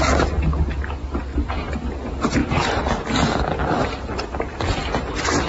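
Paper pages of a thick paperback book rustling as they are thumbed and flipped, loudest right at the start and again around the middle, with a few small clicks.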